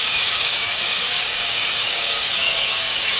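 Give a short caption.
Angle grinder with a grinding disc sharpening a steel lawnmower blade clamped in a vise: a loud, steady grinding hiss of disc on metal.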